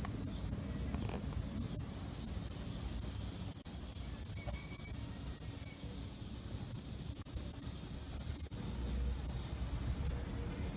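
A steady high-pitched hiss, louder from about two and a half seconds in until near the end, over a faint low rumble.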